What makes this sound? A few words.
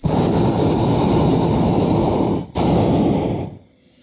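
balloon burner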